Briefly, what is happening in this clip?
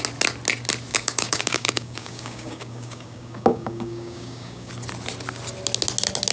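Slime being squeezed and crushed in a plastic tub held close to the microphone.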